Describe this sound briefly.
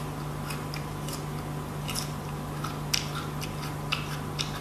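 A person biting and chewing juicy fresh fruit close to the microphone: scattered small wet clicks and mouth sounds, with a steady low hum underneath.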